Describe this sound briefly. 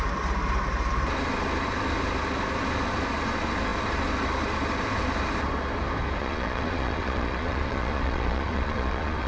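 Old boat's inboard engine running steadily.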